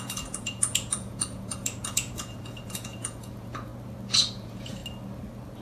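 Eyedropper stirring paint in a small glass jar, clicking and clinking against the glass several times a second for about three seconds, followed by a brief louder hiss about four and a half seconds in.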